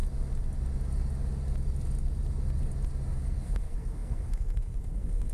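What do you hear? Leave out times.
A car driving on snow-packed roads, heard from inside the car.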